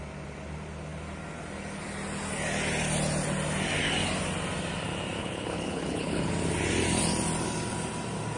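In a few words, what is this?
truck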